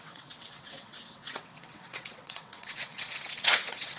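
Foil Yu-Gi-Oh booster pack wrapper being crinkled and torn open by hand: a run of sharp crackles that grows louder in the second half.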